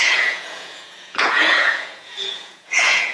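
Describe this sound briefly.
Hard breathing from exertion.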